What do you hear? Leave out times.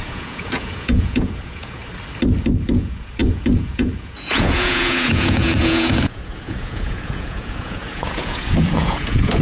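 Carpentry tool sounds in a string of short clips. A cordless drill spins up in three brief bursts, and between them come runs of quick, evenly repeated strokes of hammering and sawing on wood.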